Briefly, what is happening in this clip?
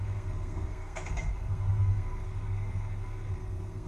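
Kitchen handling sounds.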